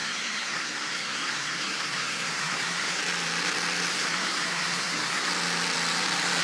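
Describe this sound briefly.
Modified pulling tractor's engine running hard under load as it drags the weight sled. The engine note holds steady while the sound grows gradually louder through the run.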